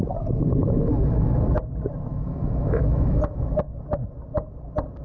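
Muffled underwater rumble as a dolphin tows a swimmer, with a single sharp click about one and a half seconds in and then a regular run of sharp clicks, roughly two or three a second, through the second half.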